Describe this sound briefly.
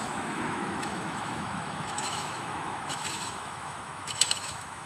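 A hoe chopping into hard ground and grass, a few sharp strikes.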